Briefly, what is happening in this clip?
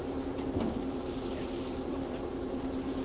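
Concrete mixer truck's diesel engine running steadily.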